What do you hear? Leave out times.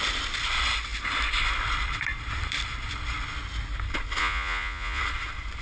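Snowboard sliding and carving on groomed snow, its edges scraping, with wind rumbling on the camera's microphone.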